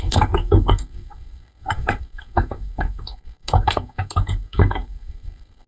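Computer keyboard being typed on: a faint, irregular run of key clicks that thins out and stops about five seconds in.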